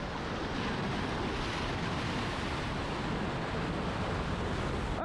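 Ocean surf washing on the shore, with wind buffeting the microphone; the rush breaks off abruptly near the end.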